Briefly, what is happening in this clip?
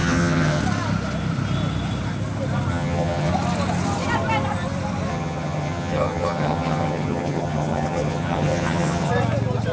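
Motorcycle engines passing along the road.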